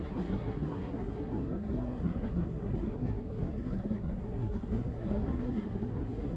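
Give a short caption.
Narrow-gauge passenger train running along the track, heard from an open car: a steady, even noise of wheels on the rails.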